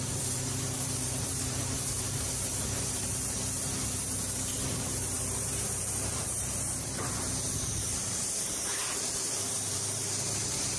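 Compressed-air paint spray gun hissing steadily as it sprays black paint onto an alloy wheel rim, over a steady low hum.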